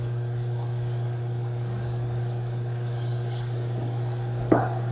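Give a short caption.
Steady low electrical hum over quiet room tone.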